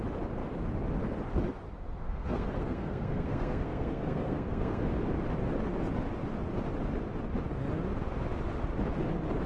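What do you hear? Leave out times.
Steady, loud wind rush buffeting the microphone of a moving off-road motorcycle.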